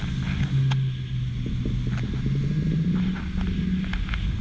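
Wind rumbling over the microphone of a camera on a parasail climbing behind its tow boat, with a steady hum underneath, likely the boat's engine, that rises in pitch about halfway through, plus a few faint clicks.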